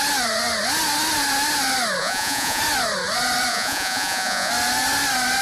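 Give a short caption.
GEPRC Cinelog 35 ducted cinewhoop FPV drone flying, its motors and propellers whining in pitch that swoops up and down constantly with the throttle.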